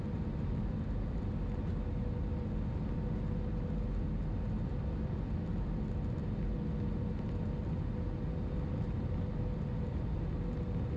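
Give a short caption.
Airbus A319 cabin noise on final approach: the steady hum of the engines and rushing air heard through the fuselage, with a constant mid-pitched drone running through it.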